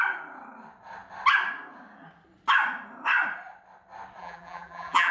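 Pomeranian barking in a series of sharp, high yaps, roughly one every second, with a few softer barks in between.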